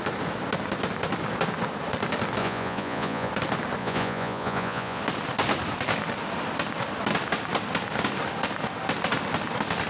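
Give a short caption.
Aerial fireworks shells bursting in a dense, unbroken barrage, with many closely packed bangs and crackles throughout.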